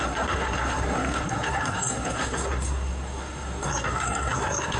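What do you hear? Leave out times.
Diesel engine of a D20P mini bulldozer running steadily.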